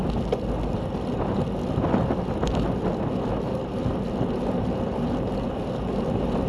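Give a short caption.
Wind rushing over the microphone of a camera on a racing bicycle at speed, with steady road and drivetrain noise and a few sharp clicks.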